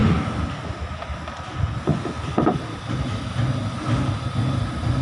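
A few short knocks and clicks as an opened angle grinder's plastic housing is handled and set down on a plywood workbench, over a steady low background rumble.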